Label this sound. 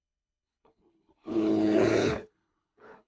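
bear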